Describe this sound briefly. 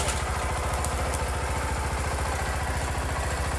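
Garden tractor engine running steadily, with a few sharp clicks and clatters over it.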